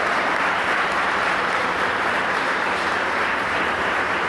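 Audience applauding: steady, dense clapping that eases off slightly toward the end.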